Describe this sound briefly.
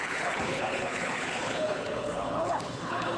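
Basketball being dribbled on a hardwood gym floor during a game, with players shouting and short high squeaks, all echoing in a large hall.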